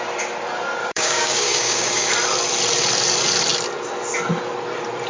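Kitchen tap water running onto cooked spaghetti in a plastic colander in the sink: a loud, even hiss that starts suddenly about a second in and stops abruptly about three seconds later.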